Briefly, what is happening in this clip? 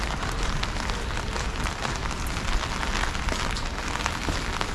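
Steady rain falling: a dense hiss with many small drop ticks, over a low rumble.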